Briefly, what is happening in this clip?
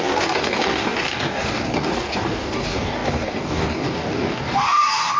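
Narrow-gauge steam tank locomotive No. 778 working past with its train: exhaust and the clatter of wheels and wagons, getting louder as it passes close.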